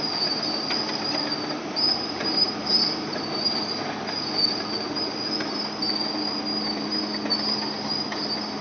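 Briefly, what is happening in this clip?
Caterpillar crawler bulldozer working gravel: a continuous high-pitched metallic squeal from its steel tracks and running gear over the steady running of its diesel engine.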